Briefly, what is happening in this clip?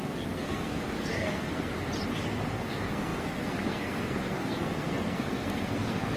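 Steady hum of distant city traffic.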